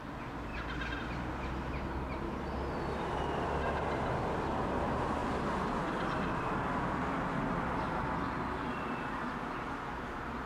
Soundscapes > Nature
Street. Morning. Birds. Cars. Ambient
Ambient, Birds, Cars, Morning, Street